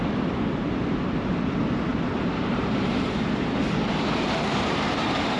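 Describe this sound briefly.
Pickup truck engine and tyre noise heard from inside the cab as it creeps forward at low speed.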